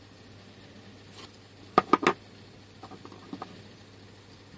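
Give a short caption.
Small plastic LEGO pieces being handled on a wooden desk.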